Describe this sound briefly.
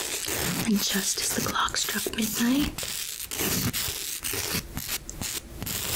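Nail file rasping across fingernails in repeated short back-and-forth strokes, a scratchy sound broken by brief pauses between strokes.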